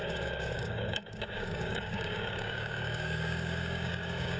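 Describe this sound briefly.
BMW R 1150 GS boxer-twin engine running under way, its note rising and falling with the throttle.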